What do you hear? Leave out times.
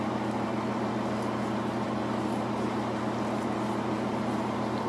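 Steady low hum and hiss of room noise.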